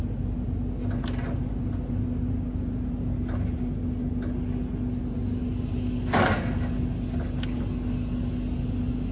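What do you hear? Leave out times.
Electric reach truck's hydraulic pump motor running with a steady low hum while the forks and mast are worked by the control lever.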